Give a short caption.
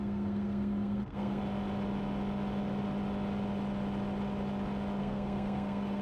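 Yamaha four-stroke outboard motor running steadily at cruising speed, a constant drone with water and hull noise.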